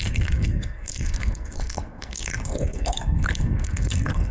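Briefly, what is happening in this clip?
Close-miked ASMR mouth sounds.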